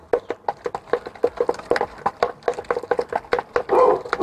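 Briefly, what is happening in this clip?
Spoon beating a wet salmon-cake mixture with egg in a stainless steel mixing bowl.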